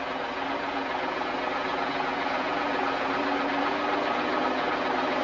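Van engine running at low, steady revs as it drives slowly through deep floodwater, over a steady wash of water noise; the engine note rises slightly about halfway through.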